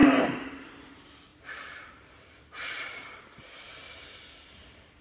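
A man taking three sharp, forceful breaths, each about half a second, while bracing over a heavily loaded barbell before a deadlift pull.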